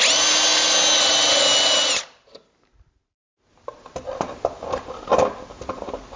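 18 V cordless drill with a hole saw boring into a white plastic wall box: the motor runs at a steady pitch for about two seconds, then stops. After a short silence come a few light clicks and knocks of handling and screwdriver work.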